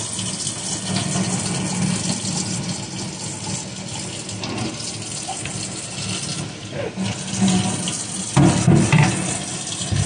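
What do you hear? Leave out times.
Water running steadily from a kitchen faucet into a stainless steel sink while rice is rinsed in a bowl under it. A few sharp knocks break through.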